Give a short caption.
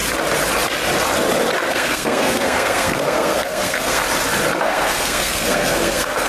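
Skateboard wheels rolling on concrete, with a few sharp clacks of the board.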